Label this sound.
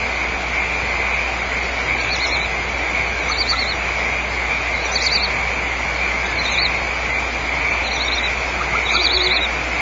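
animal calls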